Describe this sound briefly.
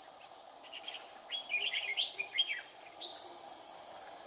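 Steady high-pitched insect drone.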